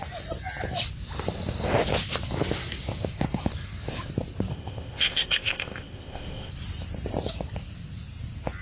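Grey francolin foraging on dry ground: soft rustling and pecking ticks in dry leaves, with a quick run of ticks, and two short high-pitched squeaky calls, the louder one about six and a half seconds in.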